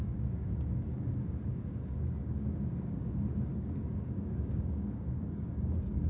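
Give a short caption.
Car driving at road speed on a highway: a steady low rumble of engine and tyres on the road, heard from inside the cabin.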